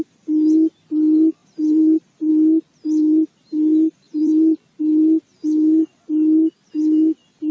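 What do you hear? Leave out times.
Barred buttonquail's booming call.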